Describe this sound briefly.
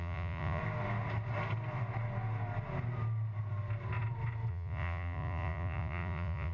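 Alfa Romeo 156 GTA race car's 3.2-litre V6 heard from inside the cockpit at racing speed, over a steady low drone.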